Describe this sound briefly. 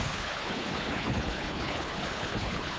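Steady rushing noise of falling water from a tall waterfall nearby, with an uneven low rumble underneath.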